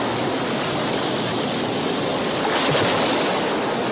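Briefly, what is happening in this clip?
Rough sea and wind.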